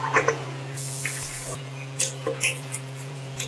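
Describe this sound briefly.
Metal clicks, taps and light scrapes from handling the parts of a Vespa scooter clutch: a steel pick working a wire snap ring and a clutch plate being set on the clutch basket.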